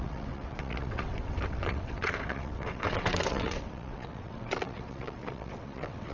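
Hard plastic parts of a toy construction loader clicking, knocking and rattling as they are handled and pushed together, with a short scraping rattle a little past halfway and a sharp click about four and a half seconds in.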